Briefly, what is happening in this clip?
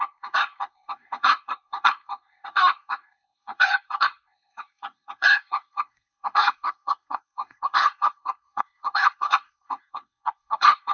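Hen cackling.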